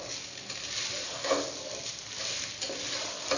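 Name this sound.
rice frying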